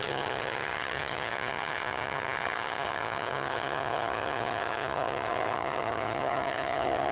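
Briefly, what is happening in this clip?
Boeing 747 freighter's four jet engines at takeoff power during the takeoff roll and rotation.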